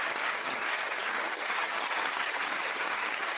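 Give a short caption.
Audience applauding steadily: many hands clapping at once in a dense, even sound.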